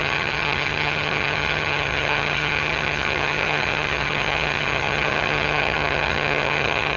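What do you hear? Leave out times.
Helicopter hovering overhead, rotors and engine running steadily, with a low hum and a high whine.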